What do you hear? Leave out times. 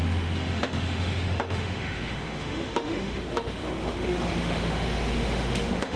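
Long butcher's knife cutting beef into chunks on a wooden log chopping block.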